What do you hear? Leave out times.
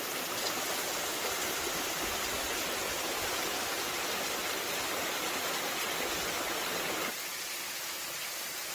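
Waterfall pouring: a steady rush of falling water.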